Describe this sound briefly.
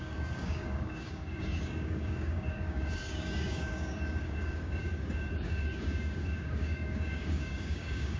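CN freight train cars rolling past on the rails: a steady heavy rumble with a thin steady whine above it and a few brief sharp noises along the way.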